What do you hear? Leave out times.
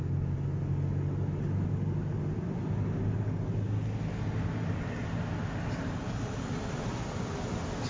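Minibus engine running and road traffic heard from inside the bus: a steady low engine hum that changes pitch a few times.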